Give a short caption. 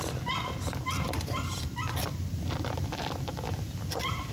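RC rock crawler's brushed 540 motor and gearbox running with a low steady hum as it crawls over rocks, with small knocks of the tyres and chassis on stone. An animal's short, high yipping calls recur several times through it.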